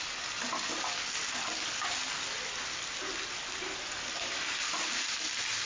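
Potato and raw banana wedges frying in hot oil in a nonstick pan: a steady sizzle, with a wooden spatula stirring them and a few short ticks against the pan. The sizzle grows louder near the end as the pieces are turned.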